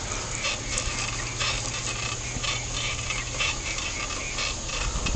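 Bicycle rolling along a paved road: light clicks and rattles come irregularly, several times a second, over a low steady rumble.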